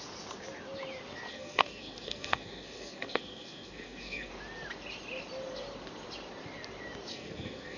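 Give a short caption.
Small birds chirping and calling over a steady outdoor hiss, with a few sharp clicks.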